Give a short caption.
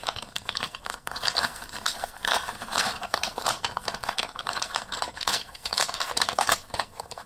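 Small toy Toyota Hiace minicars clicking and tapping against each other and the tabletop as they are handled and stacked by hand, with a rustle of handling.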